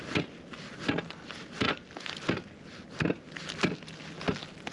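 A tool chopping into ice, about nine sharp strikes at roughly one every 0.7 seconds, with one quick double strike. This is an ice-fishing hole being broken open after snow heaped over it refroze into a hard pile.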